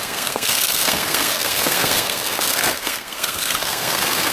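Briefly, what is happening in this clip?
Cardboard, paper and plastic bags rustling and crumpling as gloved hands rummage through a full plastic wheelie bin.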